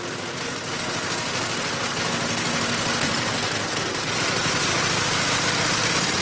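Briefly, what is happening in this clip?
Motorcycle engine running as the bike rides along.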